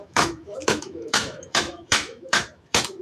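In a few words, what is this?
hammer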